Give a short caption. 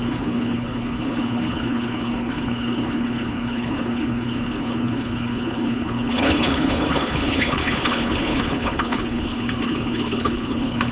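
Drill press motor running with a steady hum while a step drill bit cuts into an aluminium tube to counterbore a hole. The cutting noise comes in two long spells.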